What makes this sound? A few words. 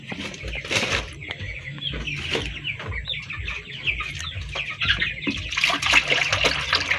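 chickens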